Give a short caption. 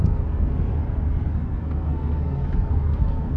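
Steady low rumble with a constant hum, broken by a few light clicks and knocks.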